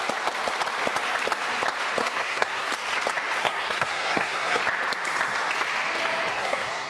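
Spectators clapping, dying away near the end.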